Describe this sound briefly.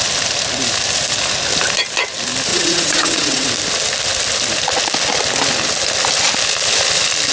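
Chopped tomatoes sizzling in oil in a metal pan.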